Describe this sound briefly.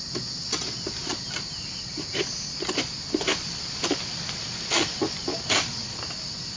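Egrek, a long-poled harvesting sickle, cutting at an oil palm's frond stalks: a dozen or so irregular sharp cutting and cracking strokes.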